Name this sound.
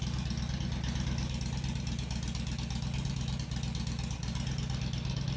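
motorcycle engine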